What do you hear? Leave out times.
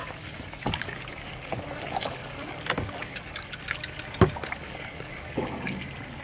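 Eggs cracked against the rim of a stainless steel mixing bowl: a few sharp taps spread out.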